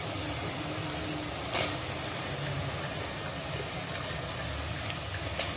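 Chopped onions sizzling steadily in hot oil in a pot, over a low hum. A sharp knock about one and a half seconds in and another near the end come as chopped tomatoes are added to the pot.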